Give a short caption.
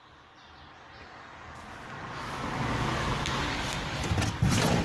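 Handling noise from a sheet of corrugated cardboard moved close to the microphone.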